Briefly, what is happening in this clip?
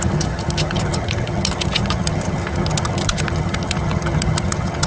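Red bats crunching mealworms: a fast, uneven run of small crisp clicks.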